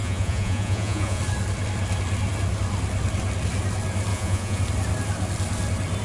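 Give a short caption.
Exhaust fan over a charcoal skewer grill running with a steady low hum and an even rushing noise.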